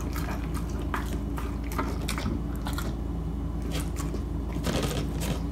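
Belgian Malinois licking a paper plate clean and chewing the last scraps of chicken, with irregular wet smacking sounds.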